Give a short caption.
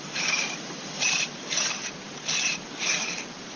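Spinning reel cranked to retrieve a lure.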